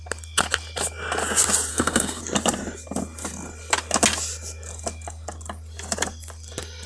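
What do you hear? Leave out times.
Handling noises of a phone charger being fetched and plugged in.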